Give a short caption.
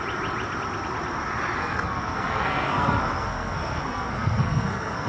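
Periodical cicada chorus: a steady high drone.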